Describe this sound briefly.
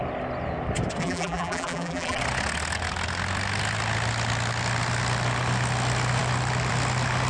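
A formation of light helicopters, Robinson R22s and R44s with a Bell 505, flying past, their rotors and engines mixing into a steady drone.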